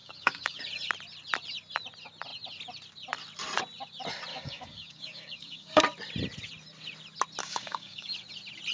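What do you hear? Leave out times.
A flock of young chicks peeping continuously, with scattered knocks and rustles as feed troughs are set down and filled.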